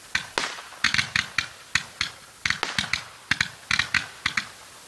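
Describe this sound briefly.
Bubble Blaster roman candles firing.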